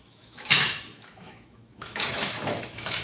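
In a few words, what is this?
metal clinks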